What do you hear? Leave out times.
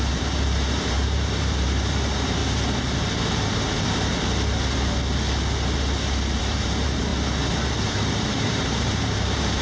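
Passenger tour boat under way: a steady low rumble of its engines under the rushing of the wake water churned up behind it.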